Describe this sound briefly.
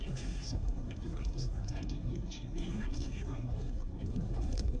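Steady low road and engine rumble inside a car cruising at highway speed.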